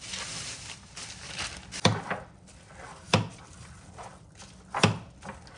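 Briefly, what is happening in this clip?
A plastic food packet crinkling and being handled, with small clicks and knocks.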